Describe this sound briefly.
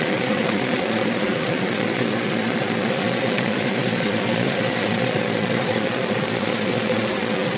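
Combine harvester running steadily while harvesting corn, heard from inside the cab: an even mechanical drone with a steady hum through it.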